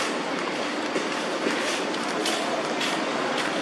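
Steady outdoor background noise with a couple of soft clicks a little after a second in.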